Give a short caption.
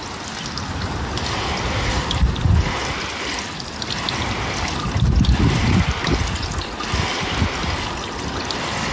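Garden hose shower nozzle spraying water onto a car's painted front end and the wet pavement: a steady splashing hiss.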